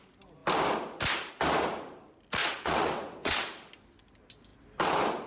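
AR-15-style rifle fired semi-automatically, seven shots in three quick groups (three, three, then one), each shot followed by a long echo off the walls of an indoor shooting range.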